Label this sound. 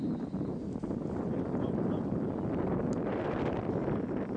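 whistle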